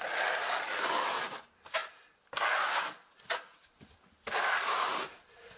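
Steel notched trowel scraping across wet thinset mortar on a plywood subfloor, in three long strokes with a few sharp clicks between them.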